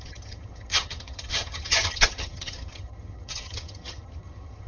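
Pokémon trading card booster pack being opened by hand: the foil wrapper rustling and the cards sliding out of it, in a few short bursts about one, two and three and a half seconds in.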